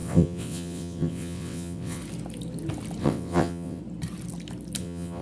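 Hands squishing and turning chicken pieces in a thick spice marinade in a stainless steel bowl: irregular wet squelches with a few sharper slaps.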